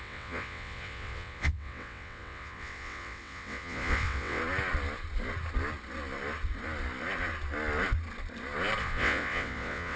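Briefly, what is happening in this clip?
KTM 200 XC two-stroke dirt bike engine revving up and down over and over as it is ridden hard through tight woods. A few sharp knocks come through from the bike hitting bumps.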